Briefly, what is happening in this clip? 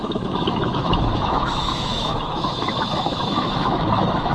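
Scuba diver breathing through a regulator, heard underwater.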